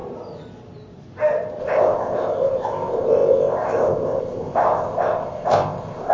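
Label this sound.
dog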